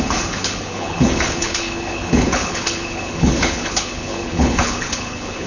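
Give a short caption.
Automatic PVC sheet hot stamping machine running.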